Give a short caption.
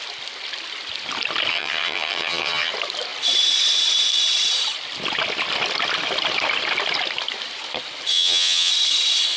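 Scuba diver breathing through a regulator underwater.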